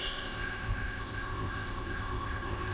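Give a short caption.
NR class diesel-electric locomotive approaching and passing with a passenger train.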